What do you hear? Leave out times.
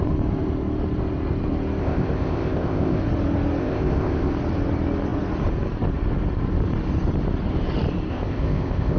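Road traffic: cars and motorbikes running by.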